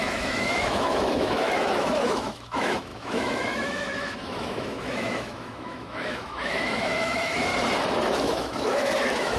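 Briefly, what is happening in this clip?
Losi Super Baja Rey electric RC truck driving hard: its brushless motor and drivetrain whine, rising and falling in pitch with the throttle, over tyre noise on the gritty surface.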